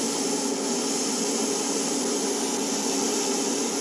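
TIG welding arc on thin aluminum, run on DC electrode positive with an oversize 1/8-inch tungsten under argon, burning as a steady hiss with a low hum underneath. This is the cleaning stage, with the oxide layer being stripped off before the puddle goes liquid.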